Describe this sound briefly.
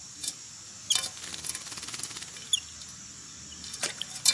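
Yellow-billed babblers bathing in a shallow basin of water, flapping their wings in it: bursts of splashing.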